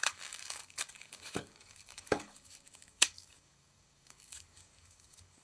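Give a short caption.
Hands breaking apart and peeling a head of garlic: the dry papery skins crackle and tear.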